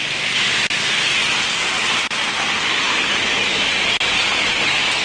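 Steady rushing hiss of water in a rain-flooded street, cut by three brief dropouts.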